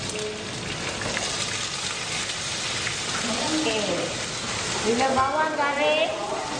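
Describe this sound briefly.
Onions sizzling steadily as they fry in hot oil in a frying pan, stirred with a spatula.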